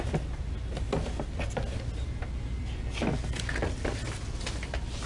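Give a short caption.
Scattered clacks and knocks of objects being handled.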